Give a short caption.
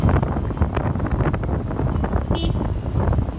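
Riding pillion on a motorbike through dense scooter traffic: a steady low rumble of engines, tyres and wind.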